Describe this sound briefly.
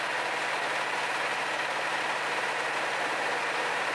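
Small flat-die pellet mill and its drive running steadily under load as ground spruce and hemlock bark is hand-fed into its hopper and pressed into pellets, a dense even machine drone.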